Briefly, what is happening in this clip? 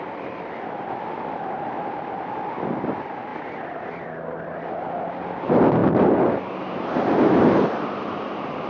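Motor scooter engine running steadily under way, mixed with wind rushing over the microphone.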